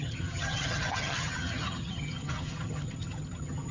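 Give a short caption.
Water trickling and sloshing around a plastic bag of catfish held in the river, with chickens clucking on and off in the background over a steady low hum.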